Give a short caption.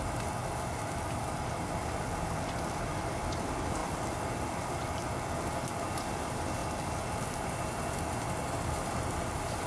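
Single-burner gas stove on a screw-on gas canister running steadily under a frying pan, with sausages and fries sizzling in it.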